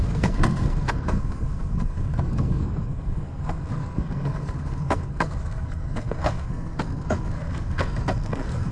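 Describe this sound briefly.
Longboard wheels rolling on a concrete path: a steady low rumble with frequent sharp clicks as the wheels cross the seams in the pavement.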